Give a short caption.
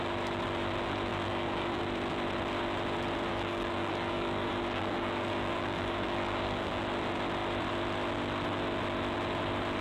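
Single-cylinder engine of an XY250STXE quad running under way at a steady pace over a loud rushing noise.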